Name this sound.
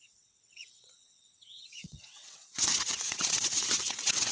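bird wings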